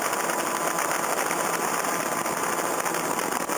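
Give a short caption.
Mekong speedboat's engine running steadily at speed, loud and even, mixed with a rush of wind and water.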